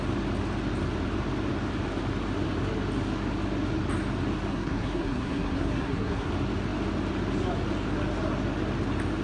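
Steady low hum of a large hall with indistinct voices, and a few faint sharp clicks of table-tennis balls being hit or bouncing, spaced several seconds apart.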